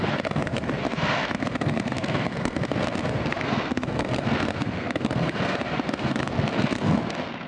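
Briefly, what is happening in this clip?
Fireworks display in a dense barrage.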